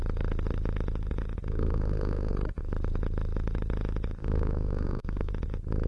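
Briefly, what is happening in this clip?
Domestic cat purring steadily.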